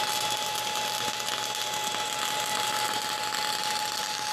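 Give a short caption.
Welding arc of an ESAB Rebel EMP 235ic running .045 in gas-shielded flux-cored wire on a horizontal fillet weld.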